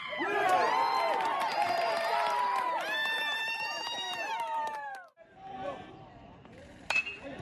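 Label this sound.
crowd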